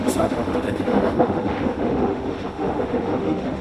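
Steady machinery drone inside a ship, with a few brief fragments of a man's voice over it.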